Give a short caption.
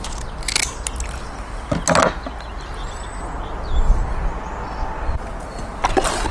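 A kitchen knife and pieces of catfish handled on a wooden cutting board and in plastic containers: a few scattered sharp knocks and clicks.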